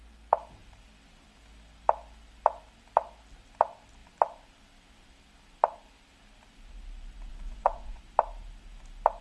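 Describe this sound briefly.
Lichess online chess move sounds.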